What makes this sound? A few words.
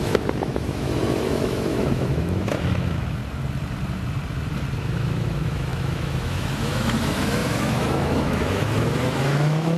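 motorcycle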